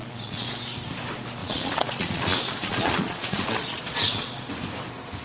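A horse's hoofbeats on soft arena footing, an uneven series of dull thuds that is thickest in the middle. Brief high bird chirps come now and then.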